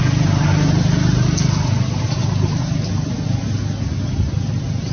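A steady low engine hum, like a motor vehicle running nearby, with a few faint ticks.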